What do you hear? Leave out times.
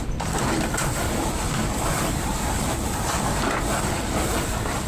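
Hands rubbing and crumbling damp cassava flour in a bamboo winnowing tray, making soft scattered rustles and scrapes as the flour is worked into tiwul granules, over a steady low rumble.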